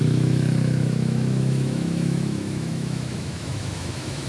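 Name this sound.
vehicle engine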